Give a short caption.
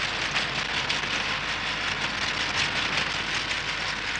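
Motor vehicle driving on a sandy desert track: a low steady engine drone under a rushing hiss of wind and tyres.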